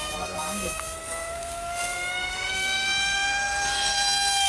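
Radio-controlled model airplane flying overhead, its motor a loud, steady high whine. The pitch rises slowly and starts to drop near the end as the plane passes.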